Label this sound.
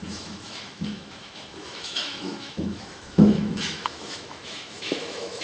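handling noise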